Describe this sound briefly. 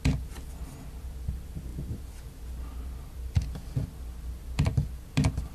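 Keys of a handheld scientific calculator being pressed.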